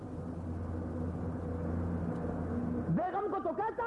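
A low, steady mechanical drone with a few held pitches, growing slightly louder, that stops about three seconds in as the man's voice resumes.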